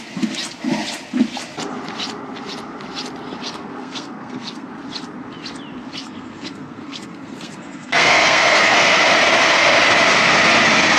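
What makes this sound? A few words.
train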